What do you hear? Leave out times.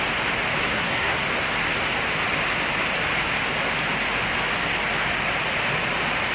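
Steady rushing noise of heavy rain and muddy floodwater running over a yard and road, unbroken throughout.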